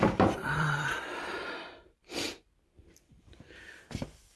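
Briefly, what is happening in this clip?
Handling noise from rummaging among stored furniture and boxes.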